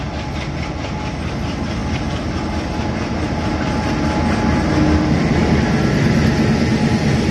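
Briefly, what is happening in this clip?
Broad-gauge diesel-electric locomotive hauling a freight train.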